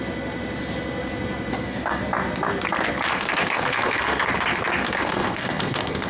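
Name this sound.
applause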